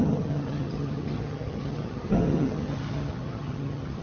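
Two dull booming thuds about two seconds apart, each dying away with a reverberant tail.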